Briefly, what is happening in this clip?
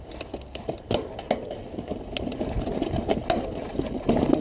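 Mountain bike crawling over loose rock.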